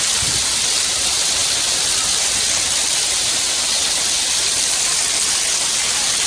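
Heavy downpour: a steady, unbroken hiss of rain pouring down and splashing on the wet pavement.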